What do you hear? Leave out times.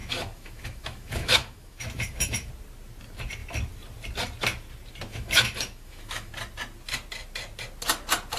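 Steel all-thread rods being pushed through the holes of a stack of blue plastic-cased LiFePO4 cells, making irregular rasping scrapes as the threads rub.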